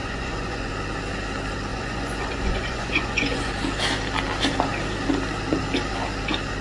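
A person eating beef on rice from a foam takeout bowl with chopsticks. Soft, irregular clicks and squishes begin about two and a half seconds in, over a steady low hum of room noise.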